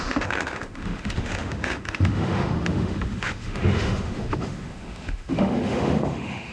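Rough, uneven rolling noise of a ride over dirt and concrete, with scattered knocks and rattles. A person yells near the end.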